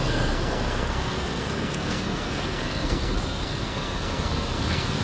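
Steady street traffic noise from passing vehicles, with a continuous low rumble.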